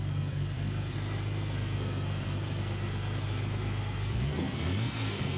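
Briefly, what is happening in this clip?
Mitsubishi 3000GT VR-4's twin-cam V6, converted to a single Precision 6870 turbo, idling steadily.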